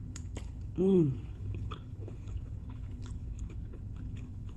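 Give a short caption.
Close-up chewing and mouth sounds of someone eating soft cooked green beans from a fork, with many small wet clicks.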